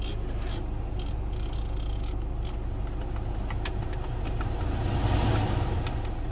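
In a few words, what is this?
car buttons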